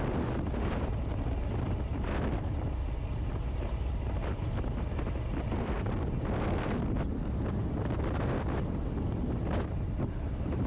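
Strong wind buffeting the microphone of a camera on a bicycle riding at around 40 km/h: a loud, steady low rush with sharper gusts every few seconds.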